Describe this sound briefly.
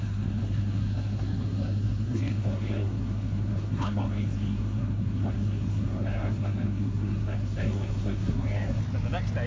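A steady, loud, low engine drone, like a vehicle idling close to the microphone.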